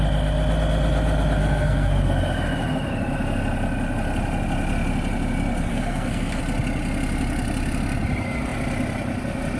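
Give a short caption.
Diesel engine of a 1988 Freightliner FLD 120 truck tractor running as the truck drives slowly.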